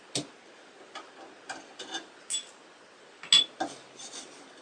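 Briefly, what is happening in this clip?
Screwdriver undoing the screws that hold a solid wooden door handle, with scattered clicks and a knock.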